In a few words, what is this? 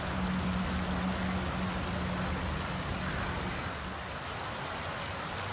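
creek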